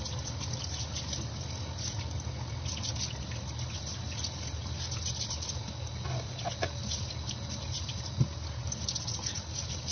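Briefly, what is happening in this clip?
Kitchen tap running a thin stream into a stainless-steel sink, splashing and dripping over sea cucumbers being rinsed under it, with a steady hiss and a dense crackle of small splashes.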